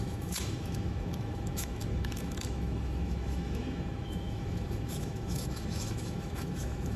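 A foil sachet of alcohol lens-cleaning wipe torn open, two sharp snaps in the first second, the second the loudest, then faint crinkling as the wet wipe is pulled out and unfolded. A steady low rumble runs underneath.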